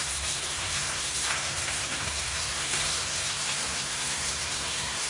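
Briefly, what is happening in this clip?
Steady rain falling on a yard of concrete and puddles.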